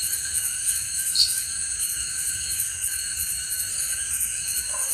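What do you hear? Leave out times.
Night insect chorus, crickets and similar insects trilling steadily at several high pitches with a fast even pulsing. A few sharp clicks stand out now and then.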